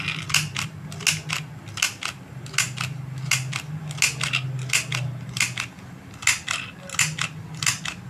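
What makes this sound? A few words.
sewing machine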